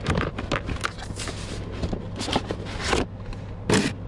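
Cardboard and plastic packaging being rummaged through by hand, a string of irregular rustles and clicks, over a steady low rumble in the background.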